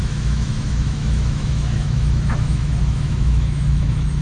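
A steady, low engine rumble that does not change.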